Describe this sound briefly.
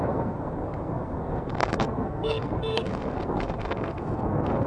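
Wind buffeting the microphone of a camera on a moving motorbike, over the steady run of the bike's engine and tyres on the road, with frequent crackles throughout.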